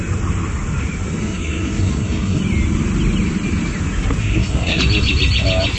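Outdoor ambience: a steady low rumble with faint scattered bird chirps, and a fast high trill repeating several times a second that starts about five seconds in.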